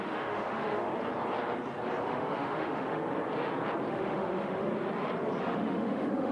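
Twin-engine military aircraft flying over at an air show, its engines running steadily and loudly without a break.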